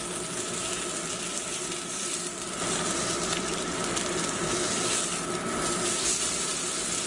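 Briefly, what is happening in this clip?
A striploin steak searing in a hot cast-iron skillet: steady sizzling with scattered crackles and pops, over a faint steady hum.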